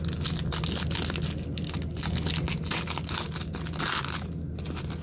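Clear plastic wrapper on a pack of trading cards being torn and peeled open, a dense run of crinkling and crackling that thins out near the end.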